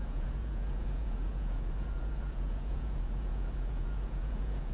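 Steady low rumble of idling diesel truck engines with an even rushing hiss, while diesel is pumped through the nozzle into a semi-truck's fuel tank.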